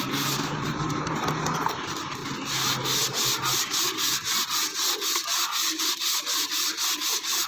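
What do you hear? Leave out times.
320-grit sandpaper wrapped on a block being rubbed by hand over the gasket face of a 1994 Toyota Corolla four-cylinder cylinder head, dressing the surface flat and clean.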